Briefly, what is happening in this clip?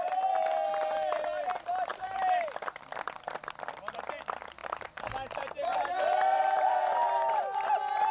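A small group of people clapping, with many overlapping voices talking and calling out over it.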